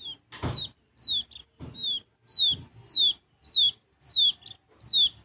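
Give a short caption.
Wild quail chick peeping.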